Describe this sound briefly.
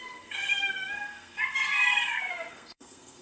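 Cats meowing, a run of calls that rise and fall in pitch, some overlapping.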